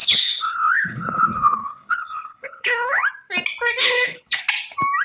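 Rose-ringed (Indian ringneck) parakeet vocalising: a sharp screech just after the start, then a long whistled note, then a run of rising, whistly, speech-like calls.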